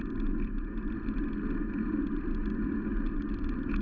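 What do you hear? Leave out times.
Steady wind and road noise on a handlebar-mounted camera while riding a knobby-tyred bicycle along a paved road: an unbroken rush and rumble with no let-up.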